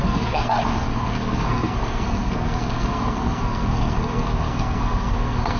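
A boat's motor running steadily with a low hum. There is a single short knock near the end.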